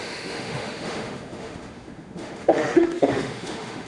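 Two short squeaks of a dry-erase marker writing on a whiteboard, about three-quarters of the way through, over steady room noise.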